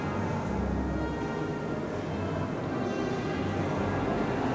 lobby during a concert of giant sand at wassermusik festival
the city, the country & me: august 5, 2011